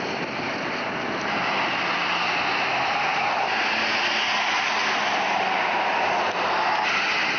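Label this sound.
car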